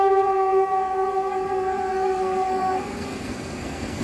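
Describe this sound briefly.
Vande Bharat Express electric trainset sounding its horn in two long blasts as it runs through the station at speed without stopping.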